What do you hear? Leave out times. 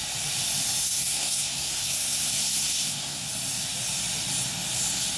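Steam hissing steadily from a small saddle-tank steam locomotive, GWR 0-4-0ST Trojan: a continuous high hiss with no beat, holding level throughout.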